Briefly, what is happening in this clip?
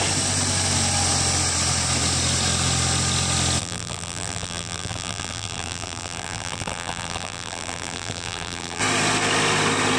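Eicher 551 tractor's three-cylinder diesel engine running hard under load while pulling a tillage implement through dry soil.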